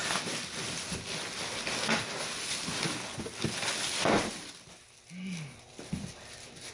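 Plastic packaging crinkling and rustling as a bagged supercharger is handled and unwrapped in its cardboard box, with a few sharp crackles, the loudest about four seconds in.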